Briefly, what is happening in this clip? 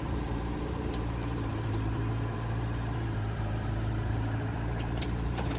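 Doosan DH60 mini excavator's diesel engine running steadily under work as it digs, with a few brief sharp clicks or knocks from the working machine.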